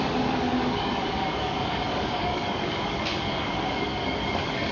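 Steady hum of a stationary Siemens C651 metro train standing at a platform with its doors open. A high, steady whine joins in about three seconds in.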